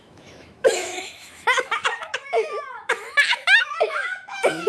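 Children laughing and giggling hard in rapid, high-pitched bursts, starting about a second in.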